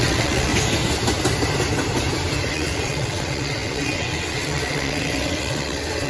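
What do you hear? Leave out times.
Intermodal freight cars, double-stack containers and highway trailers, rolling past on steel wheels: a steady, loud rumble of wheels on rail.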